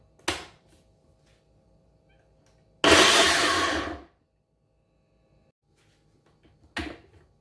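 Ninja personal blender running in one short burst of just over a second, chopping carrot with oil and water. A knock about half a second in and another near the end as the blender cup is set on and lifted off the base.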